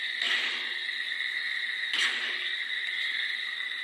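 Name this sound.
spoon in pan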